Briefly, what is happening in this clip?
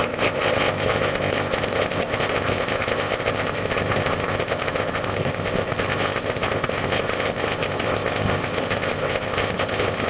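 Mini Sprint race car's engine running hard and steadily at racing speed, heard loud from an in-car camera.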